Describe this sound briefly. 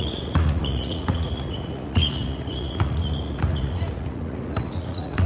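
A basketball dribbled and bouncing on a hardwood gym floor in repeated thuds, with sneakers squeaking in short high chirps as players cut and stop.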